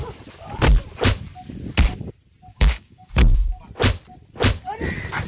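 Punch sounds in a staged fist fight: a run of about eight loud, sharp hits, irregularly spaced, each with a heavy low thud.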